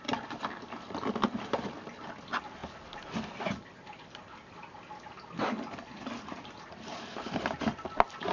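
Cardboard box and packaging being handled: short bursts of rustling and scraping with light clicks and knocks in between, louder near the end.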